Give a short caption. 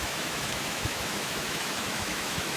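Steady rush of water from small cascades spilling over rock ledges into a pool.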